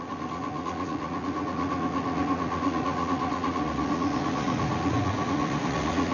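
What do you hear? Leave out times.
Steady hiss over a constant machine hum.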